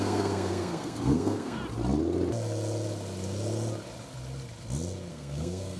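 Off-road vehicle's engine running under load and revving up and down several times, its pitch rising and falling over a steady low note.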